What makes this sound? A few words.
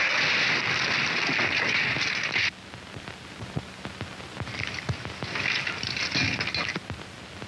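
crash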